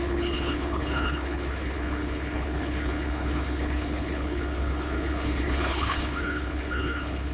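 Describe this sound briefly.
Heavy logging machine's diesel engine running steadily, with its backup alarm beeping in four separate spells as it reverses. A few short whining sweeps from the machine rise above the engine now and then.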